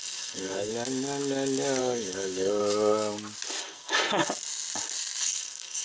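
Floured pink salmon pieces sizzling as they fry in a frying pan, with a wooden stick moving them about in the pan. There is one sharp knock about four seconds in.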